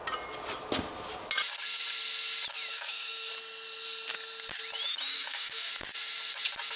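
Sheet-steel pieces being handled and fitted together on a steel bench: a sharp metallic clack about a second in, then a run of light irregular clicks and taps over a steady high hiss.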